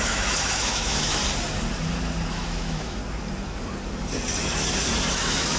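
A low engine hum running steadily, mixed with the hiss of wind and sea that swells and fades every second or two.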